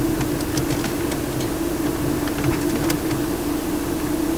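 Steady low drone of a car running, heard inside the cabin, with a few faint clicks.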